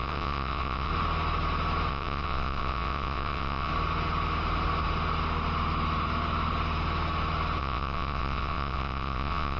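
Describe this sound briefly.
Cessna 150's four-cylinder Continental O-200 engine and propeller droning steadily in cruise, heard inside the cockpit, with wind noise around the cabin.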